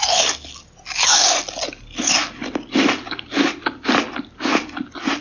Sound effects > Human sounds and actions
Food - Eating a fruit
Eating an apple in ASMR style. The apple's skin is thick, which creates cracking sounds. * No background noise. * No reverb nor echo. * Clean sound, close range. Recorded with Iphone or Thomann micro t.bone SC 420.
Adam, apple, asmr, bite, biting, chew, chewing, crunch, crunching, eat, eating, Eve, figg, food, fruit, health, healthy, kitchen, miam, mouth, munch, munching, nature, picnic, snack, teeth, yum, yummy